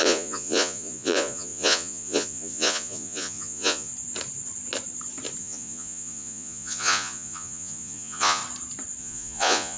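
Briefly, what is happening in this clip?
Hard, half-roasted grey clay being crunched and snapped into pieces.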